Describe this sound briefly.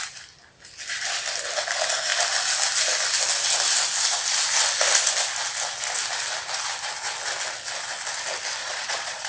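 Crinkly paper streamer rustling as it is pulled hand over hand out of the mouth.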